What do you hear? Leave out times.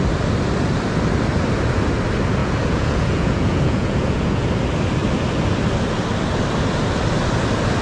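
Steady wash of surf breaking along a sandy beach, mixed with the rumble of wind on the microphone.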